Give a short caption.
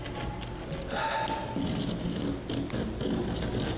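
Razor blade scraping and cutting through sandpaper-like grip tape on a scooter deck, a rough scratching in short irregular strokes.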